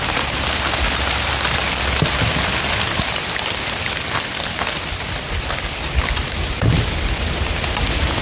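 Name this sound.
machete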